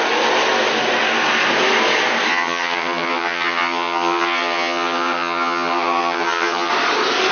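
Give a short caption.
Several IMCA stock cars' V8 engines running hard in a race, a loud blend of engines whose notes rise and fall as the cars lift and accelerate through the turns.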